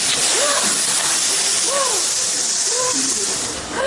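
A man blowing out one long, steady hiss of breath through pursed lips, with faint talking underneath.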